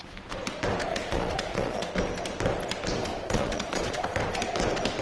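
Rapid, irregular light taps of sneakers on a polished wooden parquet floor as a person does quick footwork in place, starting about half a second in.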